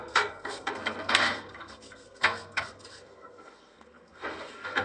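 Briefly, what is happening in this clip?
Several sharp clinks and knocks of rusty cast-iron meat grinder parts handled on a parts washer's steel grate.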